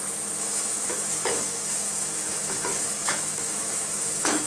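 Taro-leaf curry sizzling in a frying pan as it is stirred, the utensil scraping and knocking against the pan about five times, the loudest knock near the end.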